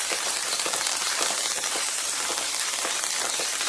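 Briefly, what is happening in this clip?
Steady rain sound: an even hiss of falling rain with a fine patter of drops, unchanging throughout.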